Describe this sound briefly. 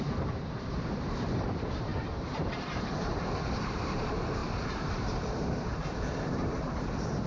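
LNER Class A4 three-cylinder steam locomotive running along the line, heard loud and close from the footplate: a dense, steady din of the moving engine and wheels on the track.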